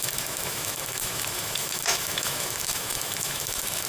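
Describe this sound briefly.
Wood logs burning in a fireplace, crackling with frequent sharp pops at irregular intervals over a faint steady hiss; a few pops stand out louder than the rest.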